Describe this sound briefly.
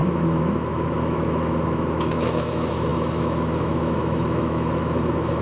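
TIG welder running a bead that joins a steel shaft to a grade 8 nut: a steady electrical hum, with a few faint crackles.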